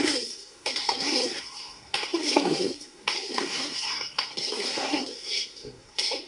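Long metal spatula scraping and clinking against the inside of a large aluminium cooking pot in repeated, irregular strokes, stirring rice as it fries in oil so it does not stick to the bottom.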